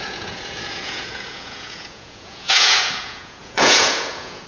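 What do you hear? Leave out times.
Steel drywall knife scraping across the wall in a series of quick passes, smoothing and feathering joint compound over a patch. About ten strokes, most short and sharp, two of them longer drawn ones.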